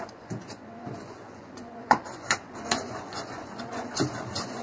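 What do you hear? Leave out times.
A spoon stirring thick appam batter in a bowl.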